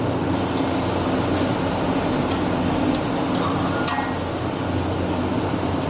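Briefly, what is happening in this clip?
Steel ladle stirring chicken pieces in watery gravy in a large steel kadai, clinking against the pan a few times.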